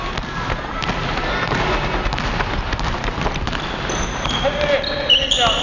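A basketball bouncing on a hardwood gym floor in a series of sharp thuds about every half-second to second, with short high sneaker squeaks near the end and players' voices in the background.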